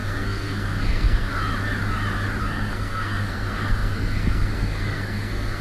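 Crows cawing repeatedly over a low steady hum, with a spoon knocking against a clay pot a couple of times as sliced ginger is stirred in oil.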